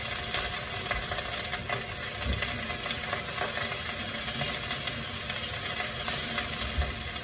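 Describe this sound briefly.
Oil sizzling steadily in a hot frying pan, with light crackles throughout.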